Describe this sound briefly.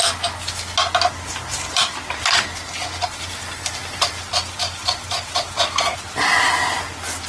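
Metal hand tools clicking and clinking against the brass fitting on an oil burner's fuel-pump oil line.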